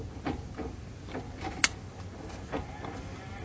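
Small clicks and plastic taps from handling a rechargeable LED lamp, two sharper clicks standing out about a second and a half apart.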